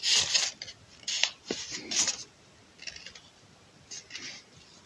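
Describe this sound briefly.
Paper rustling in a handful of short, faint bursts as sheets are handled and pages turned, with near silence between them.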